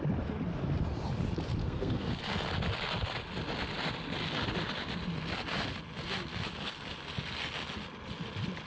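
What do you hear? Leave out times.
Wind buffeting the microphone over water lapping.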